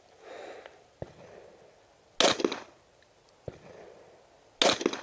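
Two handgun shots about two and a half seconds apart, each sharp and loud with a short echo right after.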